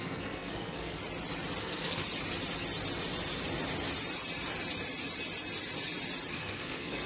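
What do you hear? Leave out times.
Steel drum band-making machinery running with a loud, steady mechanical noise and a faint underlying hum.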